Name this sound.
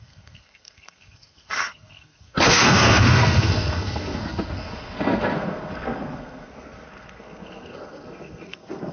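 artillery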